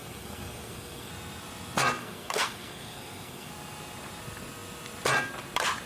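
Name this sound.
softball bat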